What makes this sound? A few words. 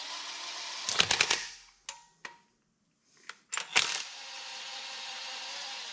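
impact driver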